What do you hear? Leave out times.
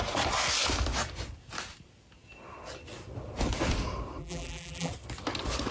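A VHS cassette and its cardboard sleeves being handled.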